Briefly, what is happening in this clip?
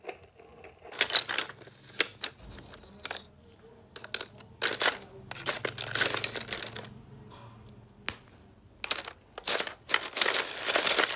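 Chunks and shards of ice in a plastic freezer drawer stirred and picked through by hand, clinking and rattling against each other in irregular bursts with sharp clicks.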